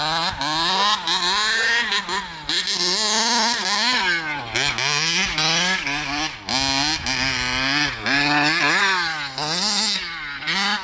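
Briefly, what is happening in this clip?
HPI Baja 5B 1/5-scale RC buggy's KM two-stroke petrol engine, revved up and down over and over as the buggy is driven hard.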